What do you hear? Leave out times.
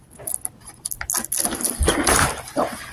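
Hands handling a plastic toy box and pulling at its tape and plastic wrapping.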